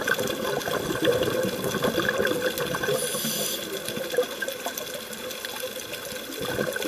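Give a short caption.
Scuba diver's breathing heard underwater.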